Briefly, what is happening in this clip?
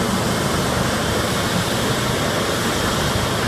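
Eurocopter EC135 rescue helicopter running on the ground with its main rotor turning before take-off.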